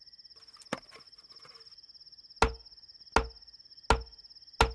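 Single stick strokes on a leather-laced nagara drum: five sharp hits, coming closer together toward the end and breaking into rapid drumming at the very end. Crickets trill steadily behind them.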